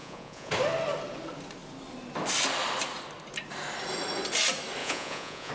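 Engine assembly-line noise: a steady workshop background with a sudden metallic clank about half a second in, two short hissing bursts, and a few sharp clicks.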